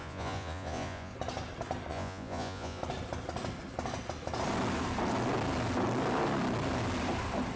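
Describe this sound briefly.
A 100 cubic inch Ultima V-twin engine in a custom motorcycle, running steadily at idle after a start on choke.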